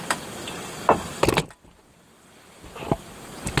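The camera being bumped and handled: a few sharp knocks and rubs, loudest about one and a half seconds in. Just after that the sound cuts out almost to silence for about a second, then more knocks follow near the end.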